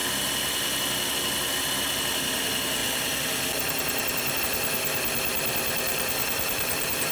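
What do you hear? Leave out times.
18-volt cordless drill running steadily with an ARTU multi-purpose carbide-tipped bit boring into a marble tile.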